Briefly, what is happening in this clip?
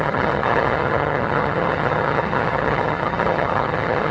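Motorcycle cruising at a steady speed: the engine running evenly under wind and road noise, with no change in pace.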